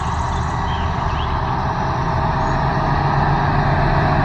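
Large John Deere farm tractors' diesel engines running steadily under load as they pull seed drills across a field, the hum growing slightly louder as one drives close by.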